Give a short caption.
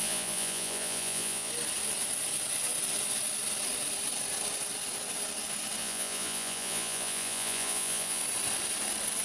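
Steam locomotive letting off steam.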